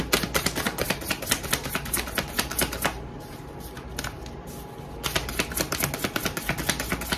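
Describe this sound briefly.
A deck of cards shuffled by hand, a quick run of crisp flicking clicks. It comes in two spells.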